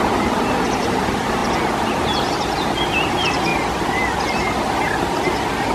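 Steady outdoor background hiss with faint, thin bird calls: a run of short, wavering high notes in the middle.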